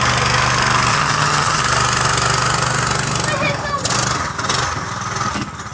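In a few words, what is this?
go-kart engine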